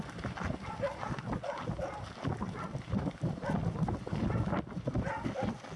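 Dog barking in short, repeated barks, over the footsteps of people and dogs walking on a dirt track.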